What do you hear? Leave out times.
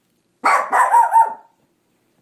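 Small dog barking in short bursts of two to four sharp barks.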